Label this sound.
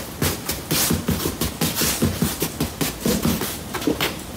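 taps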